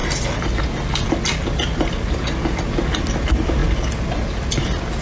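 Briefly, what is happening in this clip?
Close-up eating sounds: chewing with small wet mouth clicks, and chopsticks clicking on food and in the hot pot's container.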